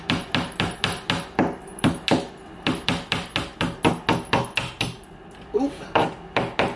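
A small hammer driving a nail into a wall: a quick run of sharp strikes, about three a second, then a short break and a few more blows near the end.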